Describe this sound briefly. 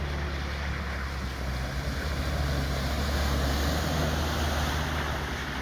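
Land Rover 4x4 engine running under load at low speed on a trail, its pitch slowly rising and falling as it pulls, with heavy wind noise on the microphone.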